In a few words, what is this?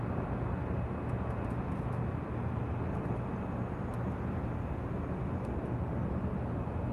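city ambience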